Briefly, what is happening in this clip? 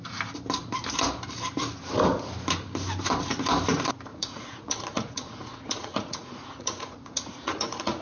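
Hand tools at work on the fill plug of a Jeep's NP231 transfer case: a socket ratchet clicking and knocking on the metal case, with hands and a rag rubbing.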